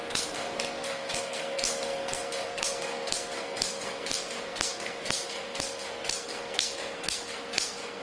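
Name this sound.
tattoo laser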